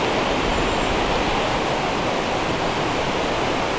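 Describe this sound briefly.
A steady, even rushing outdoor noise with no distinct events, of the kind made by wind in a forest canopy or flowing water.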